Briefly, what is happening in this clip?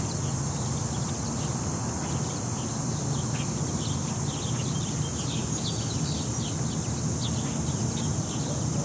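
Park ambience: insects trilling in one steady high band, with short high chirps dotted all through it, over a low steady rumble of the surrounding city.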